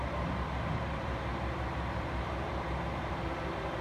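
A train pulling away along the platform track: a steady low rumble with a wash of running noise, echoing under the station roof.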